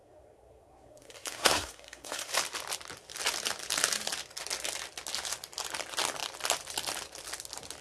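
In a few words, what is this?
plastic bag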